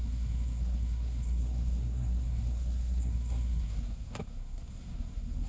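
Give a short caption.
Car engine and road noise heard from inside the moving vehicle.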